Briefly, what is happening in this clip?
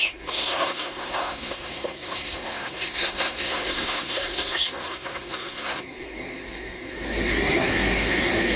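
Compressed-air blow gun on an air hose hissing as it blows out an engine's pushrods. It gives a long blast.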